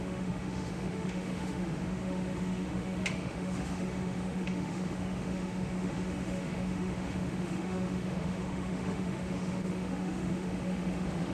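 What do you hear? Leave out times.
Steady mechanical hum and rushing noise of a commercial kitchen's gas range and ventilation, with a few sharp knocks of metal on a steel pot.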